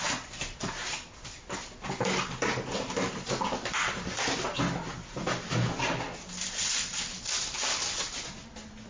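Upper Deck hockey card packs being handled and torn open: foil wrappers crinkling and cardboard rustling in a run of sharp crackles and taps, quietening near the end.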